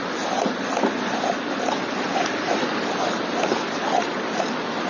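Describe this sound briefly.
Small water sounds against an inflatable board at sea: irregular plops and light slaps.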